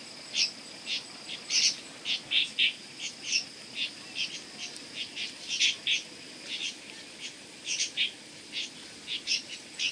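Forest insect and bird chorus: a steady high-pitched drone with many short, high chirps layered over it, irregularly about three or four a second.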